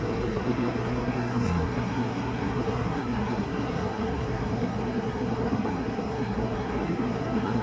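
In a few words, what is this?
gas dryer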